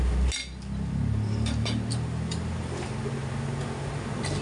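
Eating sounds: a spoon clinks sharply against a steel plate about half a second in, then a few lighter clicks of utensils follow, over a steady low hum.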